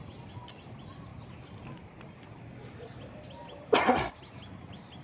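A man coughs once, short and loud, about three and a half seconds in, over a faint steady background.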